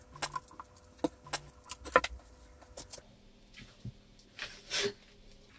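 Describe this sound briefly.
Handling noises of PVC sewer-pipe fittings and a hot glue gun: a quick run of sharp clicks and taps.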